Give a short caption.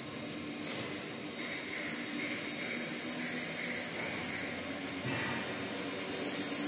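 Double-shaft paddle mixer running at low speed, its stainless paddles churning dry powder, with a steady whirring machine noise and a constant thin high whine.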